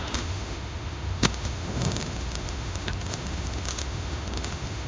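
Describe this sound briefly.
Fluffy plant-down tinder and small twigs catching fire, crackling with scattered sharp pops.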